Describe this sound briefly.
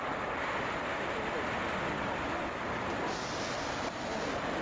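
Steady outdoor road-traffic noise, an even rush with no distinct events.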